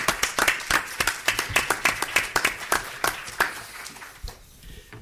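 Applause: many people clapping together, dense at first, then thinning out and dying away in the last second or so.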